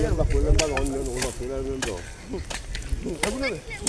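Voices of people talking, their words not clear, with a few sharp clicks or snaps and a low rumble underneath.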